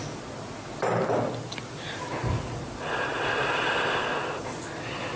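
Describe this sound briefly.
Noises from a person close to the microphone.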